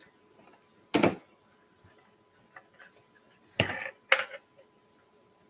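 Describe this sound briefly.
Small tools and parts being handled and set down on a workbench while a tiny speaker is wired: four sharp knocks, with faint handling noises between them.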